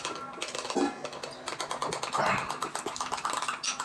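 Spoon and chopsticks clicking and tapping against bowls during a meal: a run of small irregular ticks, with one sharper knock about a second in and a short noisy eating sound around the middle.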